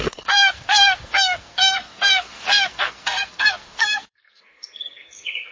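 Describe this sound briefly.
A string of different animal sounds one after another.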